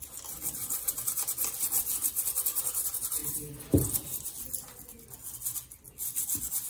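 Toothbrush bristles scrubbing rapidly back and forth over a wet graphics-card circuit board in soapy water. A single knock comes about three and a half seconds in, after which the scrubbing is quieter and comes in a shorter run near the end.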